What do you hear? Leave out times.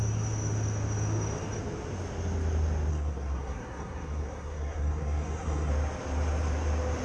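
Motorcycle engine idling steadily, a low even hum, with city street traffic passing.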